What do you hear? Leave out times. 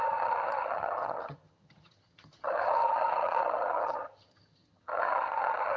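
Recorded dinosaur roars played through the walking T-rex costume's small built-in speaker.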